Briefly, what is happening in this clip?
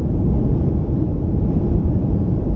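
Steady low cabin noise of a Boeing 737-500 in flight, from its CFM56-3 turbofan engines and the air rushing past the fuselage, heard inside the cabin at a window seat by the wing. A faint steady tone sits above the even noise throughout.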